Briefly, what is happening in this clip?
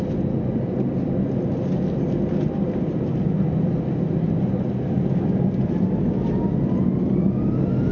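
Airbus A320 jet engines spooling up for takeoff, heard inside the cabin over a steady low rumble.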